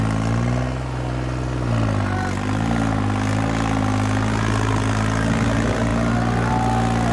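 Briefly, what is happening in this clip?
New Holland 3630 tractor's diesel engine working hard, hauling a double trolley of sugarcane through deep sand. Several times the engine speed sags and climbs back as it lugs under the heavy load.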